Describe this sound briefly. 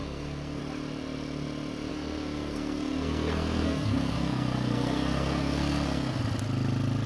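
Small gasoline engine of a youth ATV (four-wheeler) running under a child rider.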